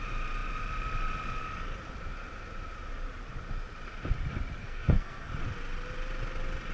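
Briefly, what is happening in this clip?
Motorcycle being ridden along a street, its engine running under wind noise on the microphone.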